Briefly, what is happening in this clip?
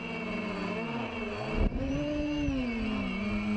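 DJI F450 quadcopter's electric motors and propellers buzzing, heard close up from a camera on the craft. The pitch dips sharply and climbs back several times as the throttle is worked, with short low rumbles in between.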